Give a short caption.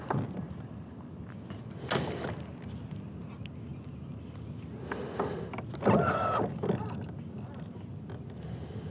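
Mostly quiet boat sounds. A bass boat's electric trolling motor runs in three short spells under a faint steady hum.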